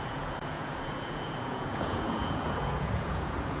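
Elevator car running in its hoistway: a steady low rumble with a thin high whine that fades out about two and a half seconds in. A few light clicks follow as the car stops and the doors open.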